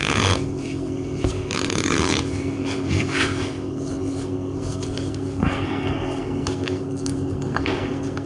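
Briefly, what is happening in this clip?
Rustling of a printed cross-stitch canvas and its packaging being handled, in several short bursts.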